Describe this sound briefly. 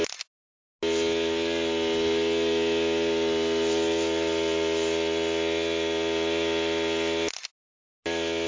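A small engine running steadily at one constant pitch.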